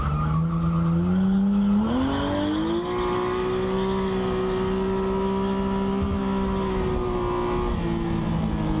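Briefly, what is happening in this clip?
BMW E30 M3 drift car's engine revving hard through a run of slides.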